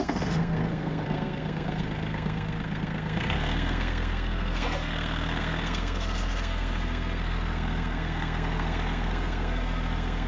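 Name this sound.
tractor engine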